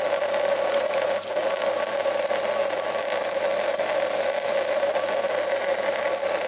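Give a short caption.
Kitchen faucet running steadily into a stainless steel sink while hands are washed under the stream.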